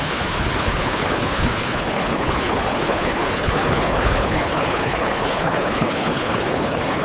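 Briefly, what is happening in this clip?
Fast mountain river rushing over rocks and rapids, a steady loud rush of water.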